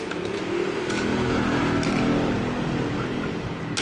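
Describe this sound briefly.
Hands and a screwdriver clicking and tapping on the plastic back and stand of an Acer G195HQV LCD monitor during disassembly, with a few scattered clicks.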